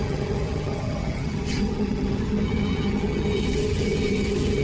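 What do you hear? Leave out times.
A 2000 W laser cleaning machine stands powered up and running, its water chiller and cooling fans giving a steady hum with a low rumble and one strong steady tone.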